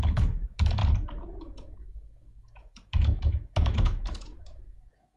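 Computer keyboard typing in short runs of keystrokes, stopping about five seconds in.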